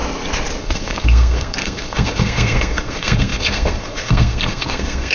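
Irregular light clicks and scratching of small hand tools being handled and scraped at a workbench, with a few soft low knocks.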